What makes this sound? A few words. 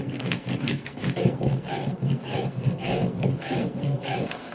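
knife on cutting board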